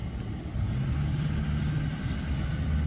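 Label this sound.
jet engine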